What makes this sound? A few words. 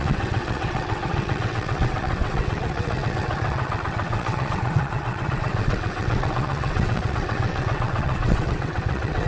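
motorcycle engine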